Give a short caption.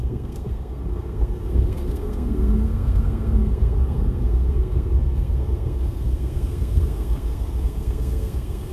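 Car driving, heard from inside the cabin.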